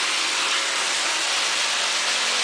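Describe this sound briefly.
Belt-driven wood chipper running on its electric motor: a loud, steady hum over a dense hiss.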